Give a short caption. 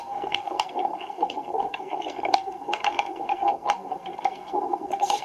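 Sound of tornado footage playing through a laptop speaker: a steady rushing noise with many sharp crackling clicks running through it.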